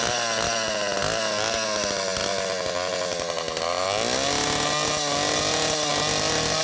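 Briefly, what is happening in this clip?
Single-cylinder two-stroke bicycle kit engine revved hard on a standing bike.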